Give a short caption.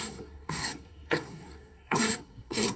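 A run of short scraping and rubbing strokes with a few sharper knocks, about nine in all and irregularly spaced.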